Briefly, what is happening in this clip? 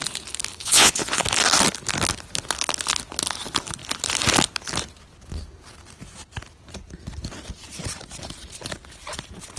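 Foil Pokémon booster pack wrapper being torn open and crinkled.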